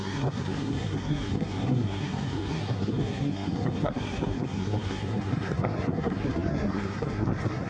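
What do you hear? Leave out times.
Tractor's diesel engine running steadily as it pulls a trolley loaded with soil along a road, heard from on top of the trolley, with constant road and wind noise.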